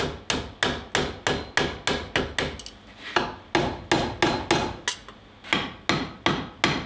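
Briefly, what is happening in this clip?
Hand hammer striking a red-hot steel bar clamped in a bench vise, bending it over the vise jaw: one blow.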